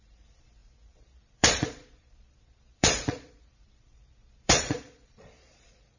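Tokyo Marui VSR-10 airsoft sniper rifle with a Wolverine bolt, firing 0.43 g BBs at 2.8 joules with no suppressor: three sharp shots, about a second and a half apart, each with a short tail.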